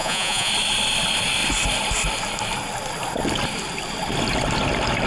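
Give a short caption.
Scuba breathing through a regulator, heard underwater.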